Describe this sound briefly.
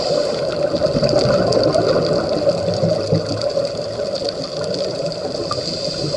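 Underwater sound of a scuba dive heard through an action camera's waterproof housing: a steady water rumble.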